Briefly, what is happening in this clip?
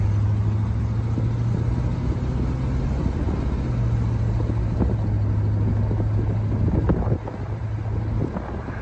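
1956 Ford Thunderbird's V8 under way, with wind and road noise throughout.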